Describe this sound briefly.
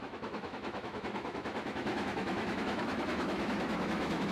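GWR Large Prairie 2-6-2 tank steam locomotive No. 4144 approaching and passing.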